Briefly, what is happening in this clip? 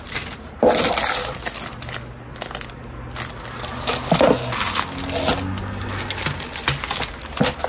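Plastic packaging crinkling and rustling as items are taken out of a cardboard box.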